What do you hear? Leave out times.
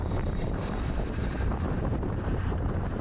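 Wind rushing over the microphone with steady engine and road rumble from a moving auto rickshaw in traffic.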